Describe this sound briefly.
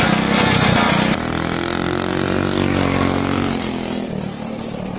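Monowheel motorcycle's engine running hard as it accelerates away.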